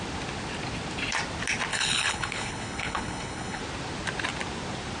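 Plastic-and-foil blister pack handled: a few sharp clicks and a short crinkle as a tablet is pressed out through the foil backing.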